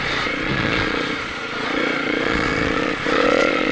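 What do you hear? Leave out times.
Motorcycle engine under way on a muddy dirt track, the revs rising and falling again and again with the throttle.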